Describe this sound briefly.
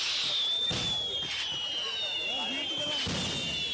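Fireworks going off.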